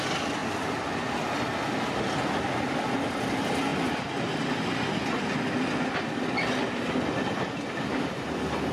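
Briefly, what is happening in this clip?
Heritage diesel locomotive running with a train, a steady dense engine-and-rail sound.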